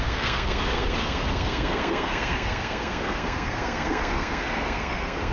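Wind buffeting the microphone over a steady rush of river water along the shore.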